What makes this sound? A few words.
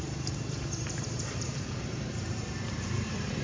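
traffic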